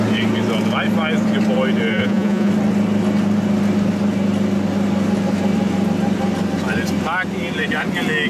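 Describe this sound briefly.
Goggomobil microcar's air-cooled two-stroke twin engine running steadily under way, heard loud from inside the small car's cabin.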